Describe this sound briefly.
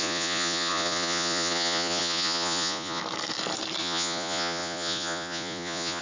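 Boiling water poured from a saucepan into a stainless steel bowl of broken dried chili peppers.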